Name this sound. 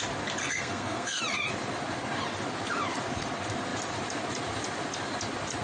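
parrot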